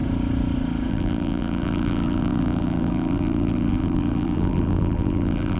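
Small boat's outboard motor running steadily at low speed, with an even, unchanging pitch.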